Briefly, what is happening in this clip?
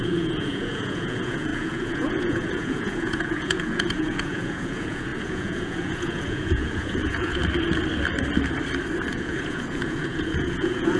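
Model train running on the layout's track, heard from the camera riding on it.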